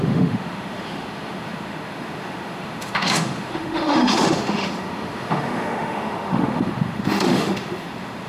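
A heavy plow truck running while its hydraulic wing plow blade is lowered from upright to out at the side, with three loud clunks of the blade and its linkage: a little over three seconds in, again about a second later, and the loudest near the end.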